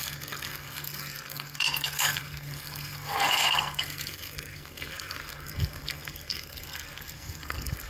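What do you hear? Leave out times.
Water pouring in a steady stream from a large plastic water bottle into a glass jar packed with apple pieces and sugar, filling it to cover the apples.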